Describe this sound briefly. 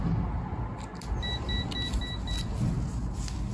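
Handling noise from a plastic mobility-scooter battery box and its wiring: scattered clicks, knocks and scrapes over a steady low rumble.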